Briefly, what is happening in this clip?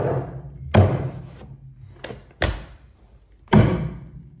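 Carpet-fitting tools at work on a runner over wooden stairs.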